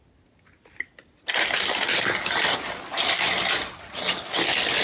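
Paper packaging rustling and crinkling as hands rummage through a box, in uneven bursts that start about one and a half seconds in.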